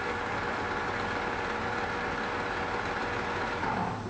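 Clausing-Metosa C1745LC gap-bed engine lathe running at a high spindle speed: a steady mechanical hum with a constant whine, the whine dropping out near the end.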